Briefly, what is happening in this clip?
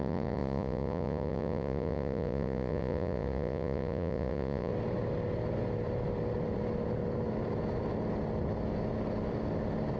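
MAN LE280B truck's diesel engine running under way.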